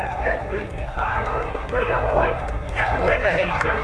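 Men talking near the microphone over a steady low rumble.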